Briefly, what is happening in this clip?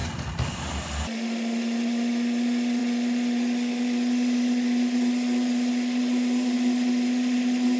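Electric blender mixing a protein shake.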